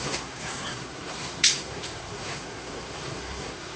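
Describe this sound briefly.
Wall light switches being clicked off.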